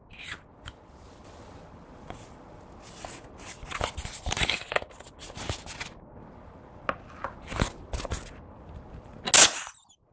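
A plastic cosmetics tube being uncapped and squeezed by hand: scattered plastic clicks and crinkling crackles as the shimmery gel is pressed out, with the loudest crackle about nine and a half seconds in as the flat tube is squeezed hard.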